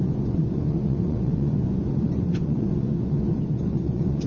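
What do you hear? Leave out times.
Airbus A330 cabin noise during takeoff: a loud, steady low rumble of jet engines and rushing air, heard from inside the passenger cabin.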